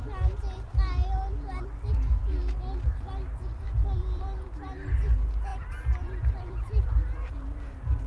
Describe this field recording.
I was looking for flocks of starlings, but a stupid sound system somewhere at the edge of the park was dominating the acoustic scene. anyway, it reflects the various activities going on at the former airfield. (SD702, 2xNT1, amplified above natural levels)